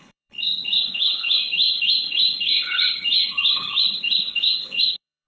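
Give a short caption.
Birds calling.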